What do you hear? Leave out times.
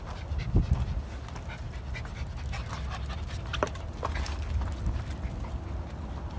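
Several small dogs moving around on a wooden deck: paws and claws clicking on the boards, with panting.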